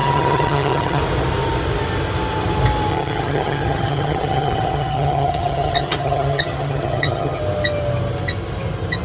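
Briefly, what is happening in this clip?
Inside the cabin of an Opel Rocks-e electric microcar on the move.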